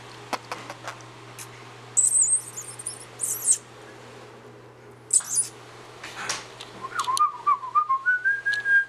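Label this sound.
puppy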